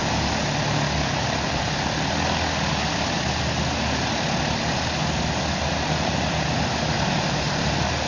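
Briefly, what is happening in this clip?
Steady drone of an engine, with a low hum under a wider noise.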